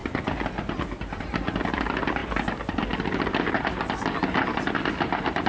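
Fireworks going off in a rapid, continuous string of crackles and pops, many a second, thickening into a denser rush of crackle just before the end.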